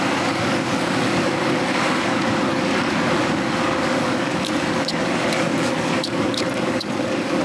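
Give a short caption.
Steady drone of a running machine with a constant hum, unchanging in pitch.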